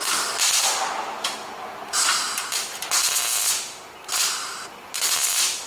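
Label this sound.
MIG welder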